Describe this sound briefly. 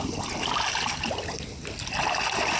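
Water splashing and sloshing as someone wades through shallow muddy water, in several bursts.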